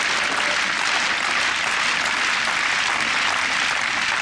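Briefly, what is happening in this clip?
Tennis crowd applauding steadily between points.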